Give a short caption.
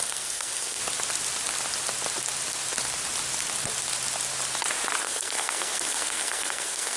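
Steady rain falling on a tarp shelter and the forest around it, with individual drops ticking sharply.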